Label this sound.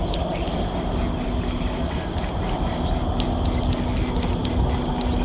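insects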